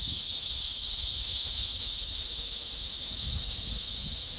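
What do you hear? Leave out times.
Cicadas buzzing in a chorus.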